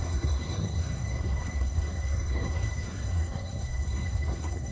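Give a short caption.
A 2-foot-gauge electric box motor car running along the track, its AC-motor-driven truck rolling away: a low rumble of wheels on rail with light clicking and a steady high whine, fading as the car moves off.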